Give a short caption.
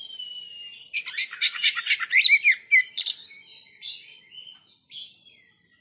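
Oriental magpie-robin (kacer) singing loud phrases of quick varied whistles, trills and fast rattling notes, with short pauses between the phrases.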